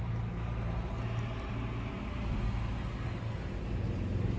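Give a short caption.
Road traffic heard from inside a car: a low steady rumble with a wash of tyre noise that slowly grows louder.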